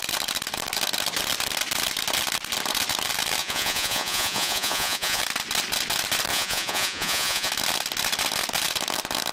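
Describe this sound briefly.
A firecracker celebration roll, a long string of firecrackers, going off in a dense, unbroken rapid-fire run of sharp bangs.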